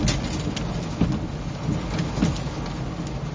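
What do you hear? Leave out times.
Heavy hailstorm rain pattering on a van's roof and windshield, heard from inside the cab, with a low steady hum underneath.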